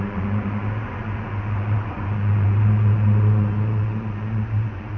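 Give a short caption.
A car engine running nearby, heard as a low hum over street noise.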